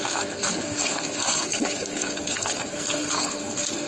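Water trickling and splashing around a mesh keep net as it is handled in the water, with scattered small, sharp splashes and drips, over a faint steady hum.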